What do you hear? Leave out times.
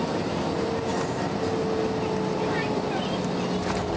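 Cabin noise of an Airbus A320 with CFM56 engines heard from a window seat over the wing on short final and landing: a steady rush of airflow and engine hum with a single tone sliding slightly lower in pitch.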